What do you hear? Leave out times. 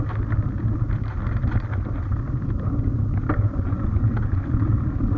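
Mountain bike ridden over a dirt trail: a steady low rumble of wind and motion on the microphone, with tyre noise and frequent short rattles and knocks as the bike rolls over roots and bumps.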